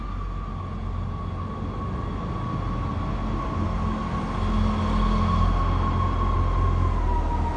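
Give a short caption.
Two coupled Class 159 diesel multiple units running in along the platform and slowing.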